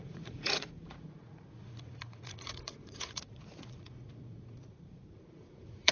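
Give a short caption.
Metallic clicks, clacks and rattles of a belt-fed AR being loaded by hand, its linked cartridge belt laid into the open feed tray.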